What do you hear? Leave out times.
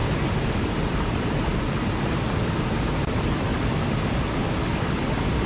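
Waterfall.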